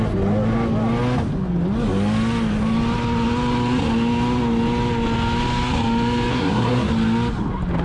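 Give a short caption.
Turbocharged SR20DET 2.0-litre four-cylinder engine held high in the revs through a drift, with the tyres squealing.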